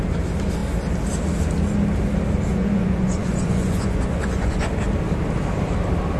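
Steady, scratchy rubbing of a hand stroking and massaging a puppy's fur, with a few faint clicks.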